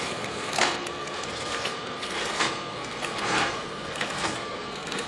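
Thin plastic lay-flat tubing crinkling and rustling as it is pushed and bunched by hand onto a stainless steel filling spout, in irregular louder bursts about once a second. A faint steady high hum runs underneath.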